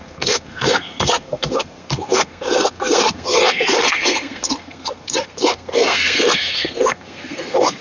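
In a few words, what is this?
paintbrush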